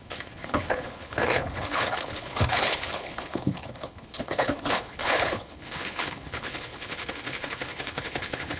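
Leaf lettuce being pulled apart by hand: leaves rustling and snapping off the head in irregular crisp bursts, and being set down on a wooden cutting board.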